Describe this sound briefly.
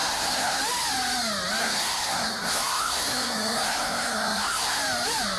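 FPV racing quadcopter's electric motors and propellers whining, the pitch rising and falling constantly with the throttle.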